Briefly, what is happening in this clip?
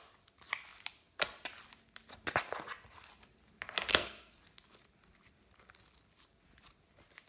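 Sticky slime crackling and popping as it is peeled off a plastic tray.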